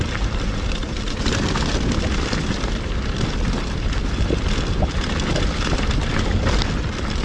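Mountain bike rolling down a gravel track: tyres crunching over loose stones and leaves with scattered small clicks, under a steady low wind rumble on the camera microphone.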